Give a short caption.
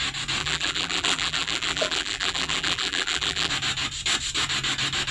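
Steady hiss of recording noise with a fine rapid flutter and a low hum that comes and goes.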